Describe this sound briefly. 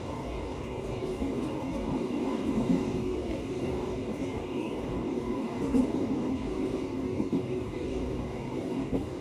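Passenger train running at speed, heard from its rear car: a steady rumble of wheels on rails with repeated knocks as they pass over rail joints.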